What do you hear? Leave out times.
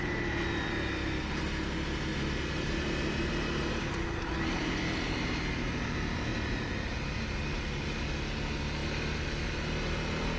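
Honda CRF250L's single-cylinder four-stroke engine running steadily under the rider on the move.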